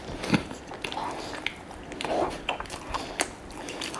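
A person taking a bite of a soft packaged croissant with hazelnut praline filling and chewing it close to the microphone, with scattered soft clicks and smacks of the mouth.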